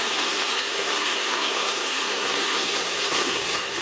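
Cuisinart countertop blender running steadily, puréeing broiled tomatoes into a liquid.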